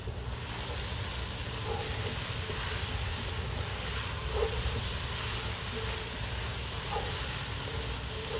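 Chopped vegetables sizzling and steaming in a cast-iron Dutch oven over a wood fire while being stirred with a wooden spoon, a steady hiss. Wind rumbles on the microphone underneath.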